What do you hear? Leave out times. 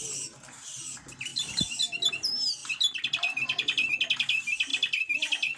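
Caged bulbul singing: high whistled notes with swooping glides.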